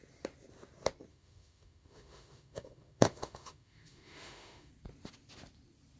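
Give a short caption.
Sparse sharp clicks and light handling knocks from a small container with a metal lid being opened on a bed.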